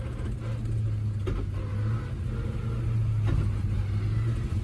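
1957 Chevrolet's freshly built V8 running steadily under way, a low engine drone that grows a little louder about three seconds in.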